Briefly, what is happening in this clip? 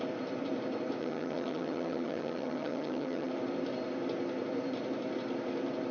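A few short knocks and clicks of tool handling.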